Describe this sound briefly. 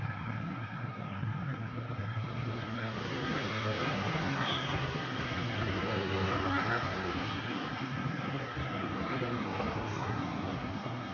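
Road traffic on a city street.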